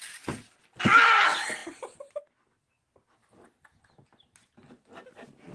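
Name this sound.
laughter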